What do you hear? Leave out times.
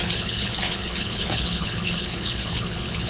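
Tap water running in a steady stream into a sink basin, splashing over a derma roller held under it to rinse it, with a couple of faint ticks.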